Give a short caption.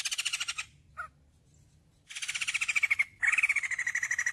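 White-crested laughingthrush calling: a string of short separate calls.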